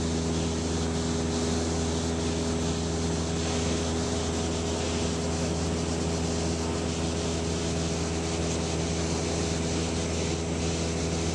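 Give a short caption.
Light high-wing aircraft's engine and propeller droning steadily in flight, heard from inside the cabin: a constant low hum with several steady tones above it and a rush of air noise.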